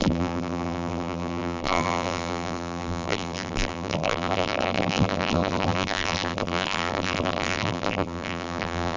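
Handling noise from an HMV Model 101 portable gramophone: a sharp click about two seconds in, then a few seconds of irregular clicks and light metal rattles around the case and its winding crank.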